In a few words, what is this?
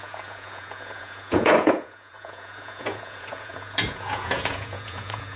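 pot and spoon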